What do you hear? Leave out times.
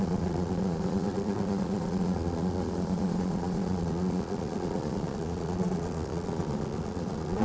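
A racing car's quad-rotor rotary engine idling steadily.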